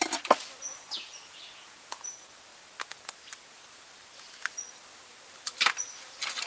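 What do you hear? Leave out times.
Cleaver chopping on a wooden chopping board while trimming blue prawns: sharp knocks in quick clusters of several strokes, with pauses between.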